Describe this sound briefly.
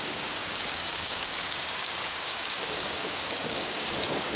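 Steady rain falling during a thunderstorm, an even hiss throughout.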